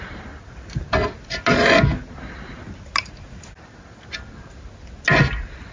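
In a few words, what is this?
knocking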